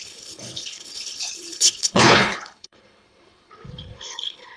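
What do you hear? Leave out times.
A steel cooking pot on a gas stove.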